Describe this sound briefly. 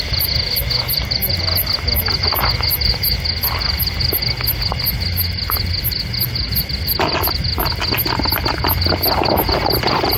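Night insect chorus of crickets.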